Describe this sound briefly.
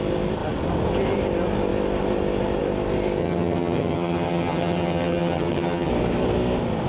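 Motorcycle engine pulling at steady revs while riding at road speed, with wind rushing over the microphone.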